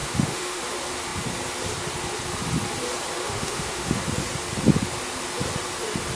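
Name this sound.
fan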